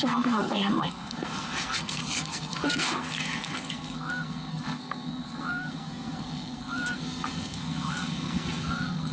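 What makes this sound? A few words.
goose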